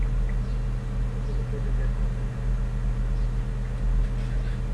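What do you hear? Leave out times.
A steady low hum that holds unchanged throughout, with a few faint small clicks over it.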